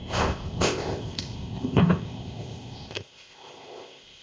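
Handling noises from screwing a handheld GPS housing back together with a small screwdriver: two soft rubbing sounds, then a few light clicks and taps of plastic and metal. The steady background hiss drops away about three seconds in.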